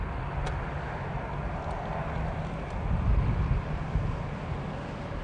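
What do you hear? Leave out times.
Boeing 787-8 jet engines running at taxi power, a steady hum, under heavy gusty wind buffeting on the microphone.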